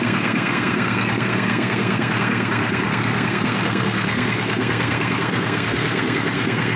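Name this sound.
motorcycle engine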